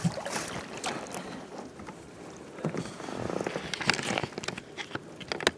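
Wet rope being pulled in from the water over an inflatable boat's tube: rustling and splashing, with a few sharp knocks.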